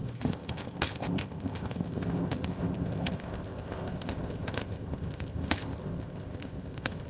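Fire burning with a steady low rush and sharp crackles and pops scattered through it. The loudest pops come about a second in and several times in the last three seconds.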